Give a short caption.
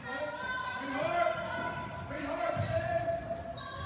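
A basketball bouncing on a hardwood gym floor during play, with voices calling out in a large echoing gym.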